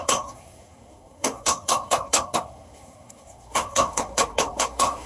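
A paper lawnmower air filter tapped against a hard surface to knock the dirt out of it: sharp taps, two at the start, then two quick runs of about six or seven taps each.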